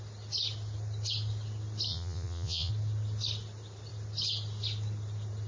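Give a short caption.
A small bird chirping over and over.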